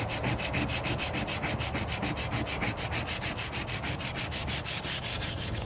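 220-grit sandpaper rubbed by hand over a steel car fender in quick, even back-and-forth strokes, taking the rust spot down to bare metal before body filler. The sanding stops about five and a half seconds in.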